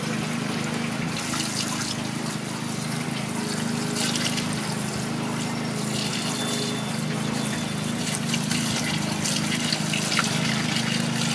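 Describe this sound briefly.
Diesel fuel pouring steadily from a plastic jug through a funnel into a Massey Ferguson 255 tractor's fuel tank, a continuous trickle with no break. A steady low hum runs underneath.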